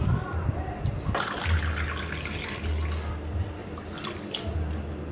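Water poured from a bowl onto a heap of sugar in a non-stick wok, splashing and trickling from about one and a half seconds in, as sugar syrup is started.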